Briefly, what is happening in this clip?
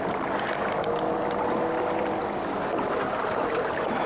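Sport-fishing boat's engine running steadily, heard through wind and sea noise on a camcorder microphone.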